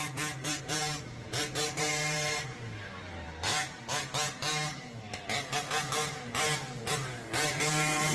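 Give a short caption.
Two-stroke petrol engine of a giant-scale RC monster truck, revving up and down over and over under hard driving. Its pitch rises and falls as the throttle is opened and snapped shut, with many brief drops in the sound.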